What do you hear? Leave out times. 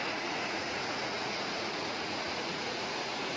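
Mountain stream rushing over rocks in a small cascade.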